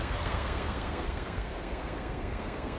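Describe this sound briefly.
Ocean surf: waves breaking and washing onto a beach in a continuous rushing wash that swells and eases as each wave breaks.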